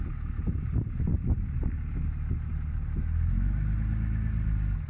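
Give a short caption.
Engine of a Dodge Ram 3500 pickup with a camper body running as the truck pulls slowly away over gravel.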